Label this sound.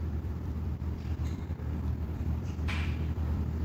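hum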